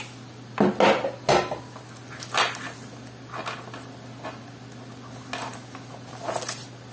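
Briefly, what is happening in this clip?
Handling noise from a computer power supply and its cables.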